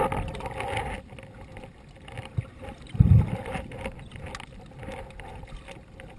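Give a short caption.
Muffled underwater sound of sea water moving over a shallow rocky bottom, heard from inside a camera's waterproof housing.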